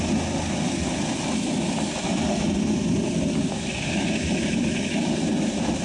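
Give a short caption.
Pressure washer running: a steady low motor hum with the hiss of the high-pressure water jet spraying against a pickup truck's alloy wheel, tyre and wheel arch.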